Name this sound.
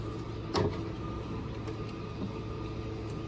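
machine hum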